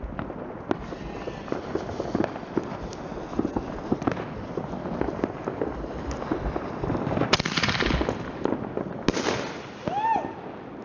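Fireworks going off: a steady patter of many small pops from fireworks all around, then two sharp, loud bangs about seven and a half and nine and a half seconds in as an aerial shell is fired from its mortar tube and bursts overhead.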